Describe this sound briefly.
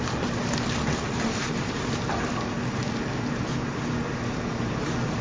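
Steady background noise of a busy street-food stall, with a constant low hum and a few faint clicks.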